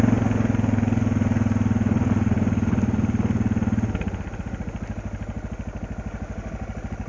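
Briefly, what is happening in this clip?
Motorcycle engine running as the bike rides along a dirt track.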